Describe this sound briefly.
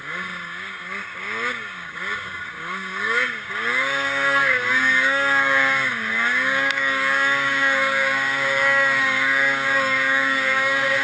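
Snowmobile engine revving up and running hard at high revs through deep snow, easing off briefly several times.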